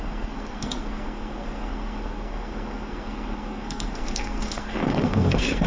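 A few sharp clicks of a computer keyboard and mouse, in a small room. About four and a half seconds in comes a louder short sound that falls in pitch.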